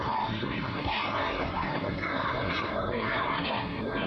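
Crowd of adults and children chattering, many voices overlapping at once with high children's voices among them.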